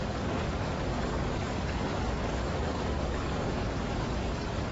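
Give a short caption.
Steady rain falling, an even hiss without change.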